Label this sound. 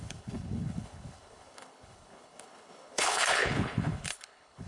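revolver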